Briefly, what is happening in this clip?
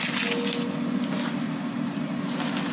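Rustling and scraping of a cardboard tray as charred carrot and onion pieces are scraped and tipped out of it, in a few short spells, over a steady low hum.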